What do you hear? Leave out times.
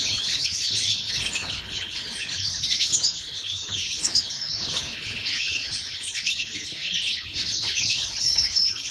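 A flock of European goldfinches chirping and twittering together, a continuous chatter of many short, high, overlapping notes.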